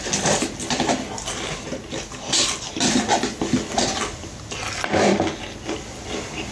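Eating noises: a utensil scraping and clicking in an instant-noodle cup, with chewing, and two louder clatters about two and a half and five seconds in.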